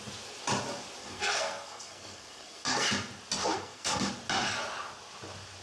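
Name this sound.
spatula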